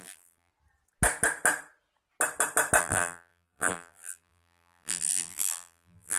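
Hand-held stick blender run in about five short bursts in a stainless steel bowl of liquid egg-and-oil mixture, its head knocking sharply against the bowl several times in the first two bursts.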